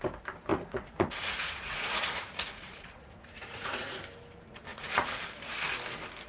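Ice cubes tipped from a crinkling plastic bag into a metal tumbler, rattling in three noisy spells, after a few short clinks near the start.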